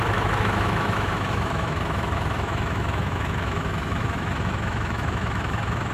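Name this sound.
tractor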